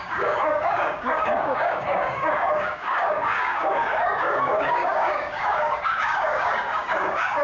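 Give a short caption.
A litter of young Shih Tzu puppies crying and yelping without pause, many small voices overlapping.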